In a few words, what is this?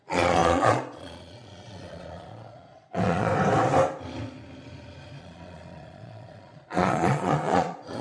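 tiger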